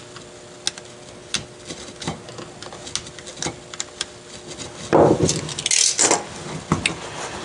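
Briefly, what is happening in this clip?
Scattered light clicks and taps of a screwdriver and a plastic plug being handled on a wooden workbench, over a faint steady hum.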